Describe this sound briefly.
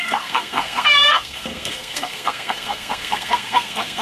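Chickens clucking.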